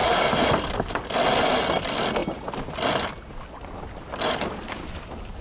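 A sailing catamaran's winch being cranked, its pawls ratcheting in four bursts: two long ones of about a second each, then two shorter ones.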